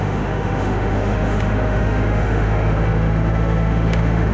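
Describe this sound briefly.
Steady engine hum and road noise of a car driving along a highway, heard from inside the vehicle. It changes abruptly a few times, at cuts in the recording.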